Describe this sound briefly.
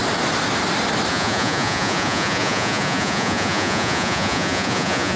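A large waterfall rushing steadily into a rocky plunge pool, a constant wash of water noise.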